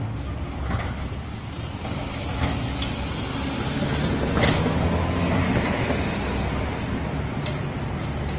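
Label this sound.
garbage truck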